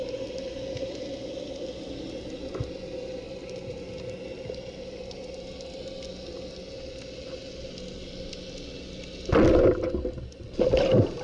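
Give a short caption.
Underwater noise picked up by a diver's camera: a steady rushing of water with scattered faint clicks, slowly fading.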